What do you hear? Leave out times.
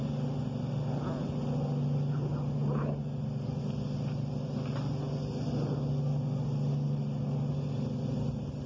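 A steady low engine or motor hum, even in pitch.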